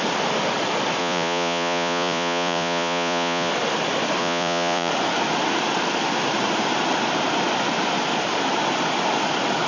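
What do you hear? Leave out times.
Rocky forest stream rushing over boulders and small cascades: a steady, unbroken rush of water.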